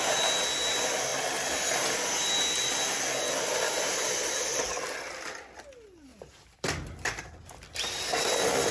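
Dyson V8 cordless stick vacuum running steadily with a high whine, then switched off about halfway through, its motor winding down in a falling whine. A few knocks follow, and the vacuum runs again briefly near the end.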